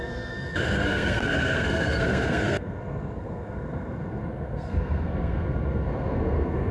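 JR Saikyō Line E233-series electric train rumbling low on the tracks below. A two-second stretch about half a second in holds a steady high whine and one sharp click, cut in and out abruptly.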